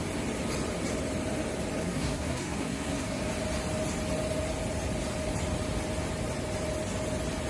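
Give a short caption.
Seed-cleaning sieve machine with its suction hose, running steadily: a constant mechanical rushing noise with a steady mid-pitched whine throughout.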